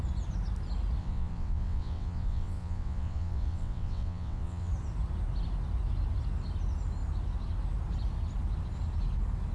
Panketal, Berlin - morning ambience
Panketal, river Panke (inaudible), morning ambience, distant traffic hum (6dB filter at 80Hz)
(Sony PCM D50, DPA4060)
Berlin, Germany, 14 February 2019, 08:20